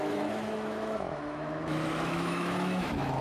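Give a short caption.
Audi RS3's turbocharged 2.5-litre five-cylinder engine accelerating hard. Its pitch climbs, drops at each upshift and climbs again, several times.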